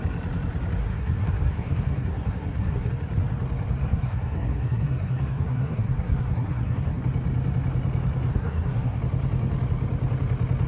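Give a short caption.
Kawasaki Ninja 650's parallel-twin engine idling steadily through its stock exhaust.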